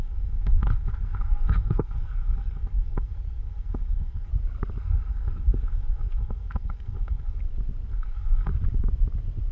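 Wind rumbling on the microphone, with water sloshing and small splashes around legs wading in shallow water beside a boat's hull.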